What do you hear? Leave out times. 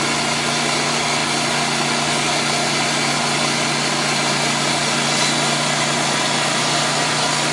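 TimberKing 1600 portable bandsaw sawmill running.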